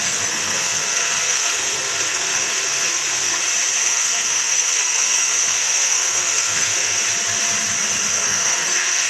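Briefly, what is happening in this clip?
Band saw running and ripping a thick wooden plank lengthwise: a steady high hiss of the blade cutting through the wood.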